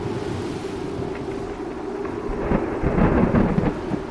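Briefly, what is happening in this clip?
Thunderstorm.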